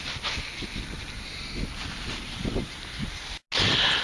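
Outdoor wind rumble and rustling handling noise on a handheld camera's microphone, with no clear event. Near the end the sound drops out completely for a moment where the recording is cut, then comes back louder.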